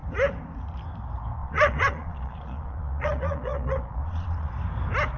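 Lurchers barking and yipping in play: short, high yelps, singly and in pairs, with a quick run of about five near the middle.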